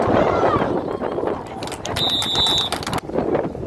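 Spectators shouting, then a referee's whistle blown once for about a second, shrill and fluttering, a little past halfway through, as the play is whistled dead.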